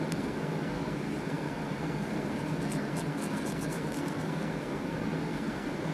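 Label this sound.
room hum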